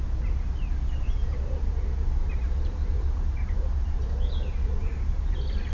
Passing Boat and Geese on the River Severn, Upton, Worcestershire, UK - Boat
A Narrowboat passes a small beach uncovered by the river. The boat's wash laps the sand then rebounds from the opposite bank. At the end two geese fly overhead together. The mics and recorder are in a rucksack suspended from an umbrella stuck in the sand.
MixPre 3 with 2 x Beyer Lavaliers.